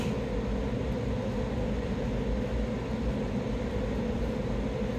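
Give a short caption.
Steady hum and rumble of a large room's ventilation system.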